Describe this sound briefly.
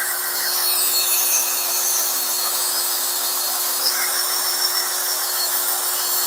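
Cordless DeWalt drill running on slow speed, turning the oil pump of a Ford 200 cu in inline-six through a priming shaft in the distributor hole to prime the oiling system.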